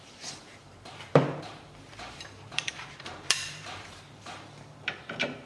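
Scattered metallic clinks and knocks of steel hand tools being handled and set down, the loudest a little over a second in, with a short ring after it.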